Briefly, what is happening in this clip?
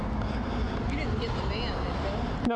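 Suzuki GSX-R600 inline-four engine idling with a steady, slightly wavering low hum, under street noise.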